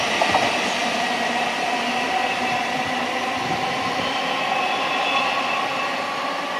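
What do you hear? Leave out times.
Electric trains passing close.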